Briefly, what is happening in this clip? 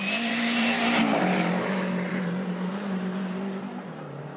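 Renault 5 GT Turbo four-cylinder turbo engines revving hard as two cars accelerate past.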